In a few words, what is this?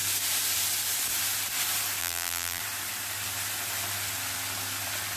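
frying fish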